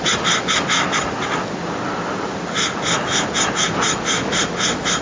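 Engine valve being hand-lapped into its seat in a Honda Rancher 350 cylinder head: the lapping compound gives a gritty scrape with each back-and-forth twist, at about four strokes a second. There is a short run, a pause of about a second, then a longer run.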